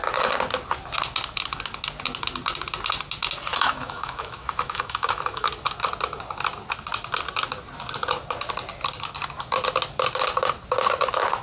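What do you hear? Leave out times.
Fast tapping of long fingernails on a hard plastic eyeshadow palette case: a dense, uneven run of light plastic clicks.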